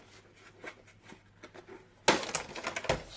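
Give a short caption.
Packaging of a microphone being handled and unpacked.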